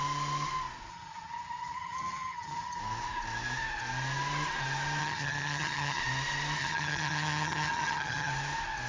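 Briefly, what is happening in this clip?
BMW E30's M42 1.8-litre four-cylinder revving up and down while the rear tyres squeal through a drift.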